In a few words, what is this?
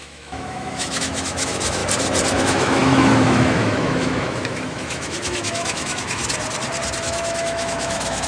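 wood shaving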